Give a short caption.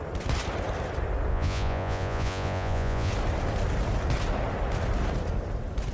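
Sustained gunfire: machine-gun bursts and rapid shots packed closely together.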